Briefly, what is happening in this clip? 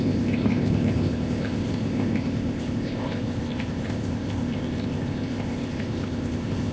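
Aquarium pump humming steadily under a continuous trickle and bubbling of water.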